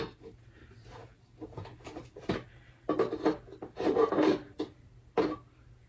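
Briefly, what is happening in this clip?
Handles of a plastic push-up board being pulled out and set into different slots: a string of irregular plastic clicks and knocks with short pauses between them.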